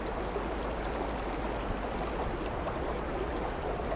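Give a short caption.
Creek current flowing steadily around a wading angler, an even rush of water.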